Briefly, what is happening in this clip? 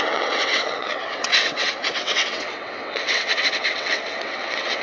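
Handling noise from a phone carried while walking: rubbing and scraping against clothing, with scattered clicks, over a steady rushing background.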